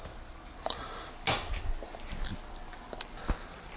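A table knife scraping soft butter into a glass mixing bowl: faint scattered clicks and taps, with one sharper clink about one and a half seconds in.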